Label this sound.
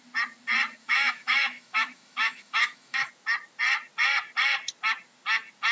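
duck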